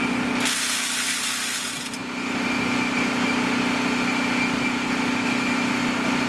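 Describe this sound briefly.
Flight-line machinery running with a steady hum and a constant high whine.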